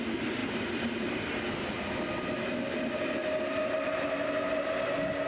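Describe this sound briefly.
ÖBB Railjet passenger coaches rolling past, pushed by an ÖBB class 1116 Taurus electric locomotive: a steady rumble of wheels on rail.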